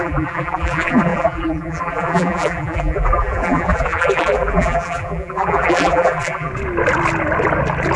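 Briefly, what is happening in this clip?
Water splashing and sloshing in irregular bursts as legs wade through shallow river water and a mesh ring-net trap is lifted and dragged, over a faint wavering hum.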